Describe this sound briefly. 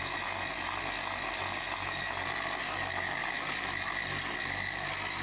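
Porter-Cable electric polisher running steadily with a foam pad pressed on painted bodywork, a steady motor whine over a low hum, cutting compound to level out sanding scratches.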